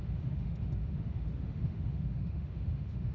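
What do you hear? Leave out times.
Embraer 175 regional jet's engines at takeoff power, heard inside the cabin, with a heavy steady rumble from the takeoff roll.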